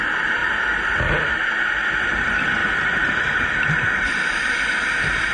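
Steady underwater hiss picked up by a diving camera, with a couple of soft low bumps.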